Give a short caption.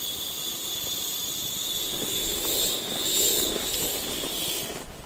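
Air hissing out of an inflatable sleeping pad's valve as the pad is pressed flat.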